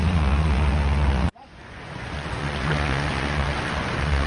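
Rush of a river with wind rumbling on the microphone. About a second and a half in the sound cuts off abruptly and fades back up over the next second.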